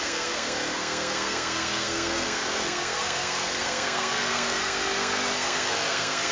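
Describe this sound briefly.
LS3 V8 on an engine dyno making a wide-open-throttle pull on 116-octane leaded race gas. The engine note climbs steadily as the revs sweep from about 3,000 to 6,400 RPM.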